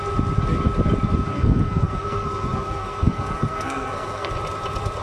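Electric vegetable slicing machine running with a steady motor whine while shallots are pressed down its feed tube and sliced, with irregular low rumbling from the cutting and handling.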